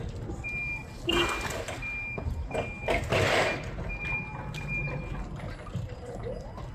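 Forklift running with its reversing alarm sounding, a single high beep repeating about twice a second over a steady engine rumble. Two short, loud bursts of noise come about one and three seconds in, and a rising whine near the end.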